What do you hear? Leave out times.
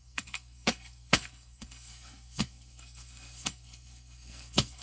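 A hand tool chopping.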